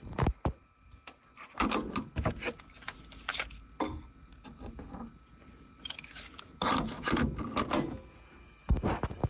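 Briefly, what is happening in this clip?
Plastic clicks, clacks and rattles of a Denon DR-M10 cassette deck being loaded by hand: the cassette door opening, a tape being put into the mechanism, and the door pushed shut.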